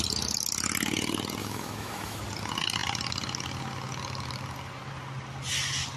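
Road traffic passing close by: a car goes by loudly right at the start and fades over the next two seconds, over a steady low engine hum, with a short hiss about five and a half seconds in.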